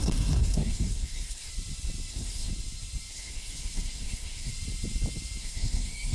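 Home-built Ingenuity-style RC helicopter's electric motors and rotors. There is loud low rotor noise as it sets down, then a steady motor whine while the rotors spin with it resting on the floor. The whine rises near the end as the throttle comes up.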